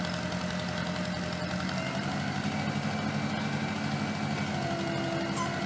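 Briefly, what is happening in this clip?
Case 530 Construction King backhoe engine running steadily while the backhoe digs, its pitch dipping and rising again a few times as the boom and bucket are worked.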